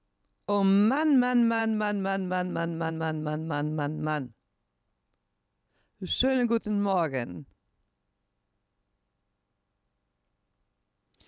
Speech > Conversation / Crowd
O Mann Mamm Mann, Schönen Guten Morgen
woman, girl, voice, german, fx, background, talk, female, vocal, speak